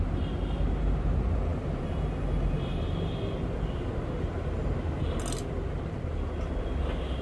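Steady low background rumble, with a single sharp click about five seconds in as the plastic toy bathtub is handled.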